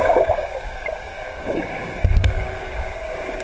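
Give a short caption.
Muffled underwater sound heard through a GoPro Hero 3's waterproof housing: a low rumble and gurgling of water moving around the submerged camera, with a few sharp clicks.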